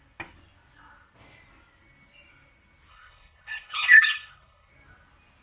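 Indian golden oriole calling: one loud harsh squawk about three and a half seconds in, among repeated thin, high falling whistles.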